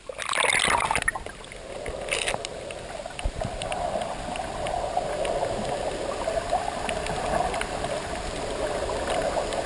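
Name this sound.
underwater ambience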